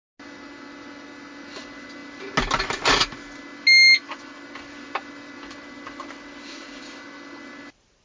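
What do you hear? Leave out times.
Steady electrical hum from a portable power station running an electric kettle.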